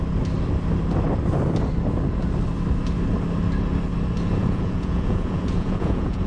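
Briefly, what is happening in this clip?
Aprilia Tuono 660's parallel-twin engine running at a steady cruise, with wind rushing over the helmet camera.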